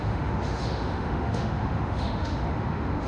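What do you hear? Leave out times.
City street ambience: a steady low hum of traffic.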